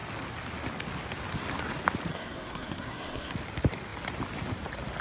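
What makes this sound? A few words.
stream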